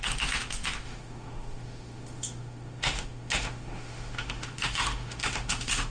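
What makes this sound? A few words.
computer keyboard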